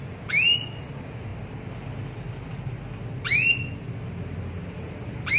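Female canary giving its calling note three times, about every two and a half seconds: each a short whistled call that sweeps up in pitch and then holds briefly.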